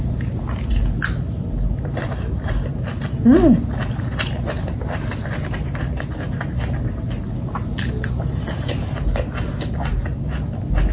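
Close-up chewing of sweet corn kernels, with many small scattered clicks and crunches, and a short hummed "mm" about three and a half seconds in.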